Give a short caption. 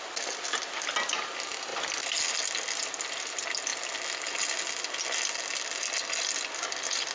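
Vegetable pakoras deep-frying in hot oil.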